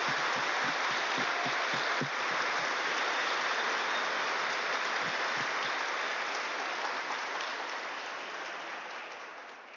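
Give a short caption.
Crowd applauding.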